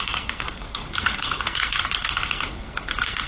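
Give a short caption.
Typing on a computer keyboard: quick runs of key clicks.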